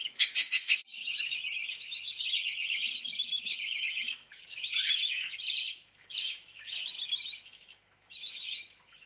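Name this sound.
budgerigar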